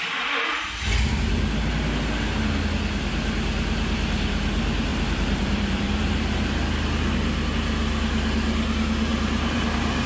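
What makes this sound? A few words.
truck engine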